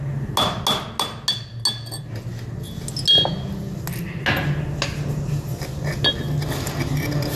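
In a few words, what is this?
hammer and chisel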